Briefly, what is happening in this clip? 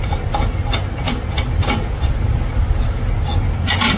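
Light, irregular clicking and ticking as fingers work a small plastic foot cap onto the tip of a wooden table leg.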